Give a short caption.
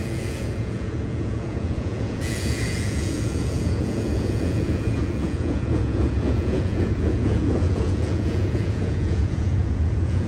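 Canadian National double-stack intermodal freight train's loaded well cars rolling past, a steady low rumble of steel wheels on rail.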